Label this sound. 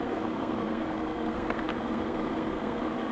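computer fan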